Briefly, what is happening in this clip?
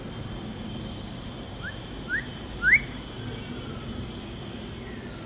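White-rumped shama calling.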